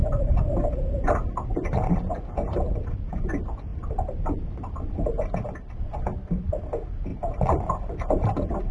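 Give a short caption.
Lake water lapping and slapping against the hull of a small aluminum boat, with wind rumbling on the microphone and scattered light clicks and knocks as a fish is unhooked and rod and line are handled.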